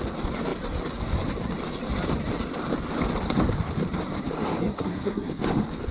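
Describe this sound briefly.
Electric mountain bike riding over wet snow, slush and rough ground: a steady rumble of tyres and wind buffeting the microphone, with a few knocks from the bike over bumps.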